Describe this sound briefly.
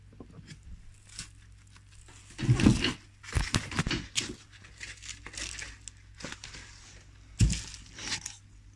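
Plastic bubble wrap and objects on a table being handled: irregular rustling and small clicks.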